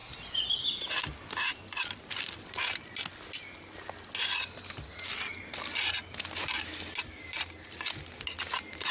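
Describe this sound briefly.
Wood embers crackling and popping on and under a cast-iron camp oven.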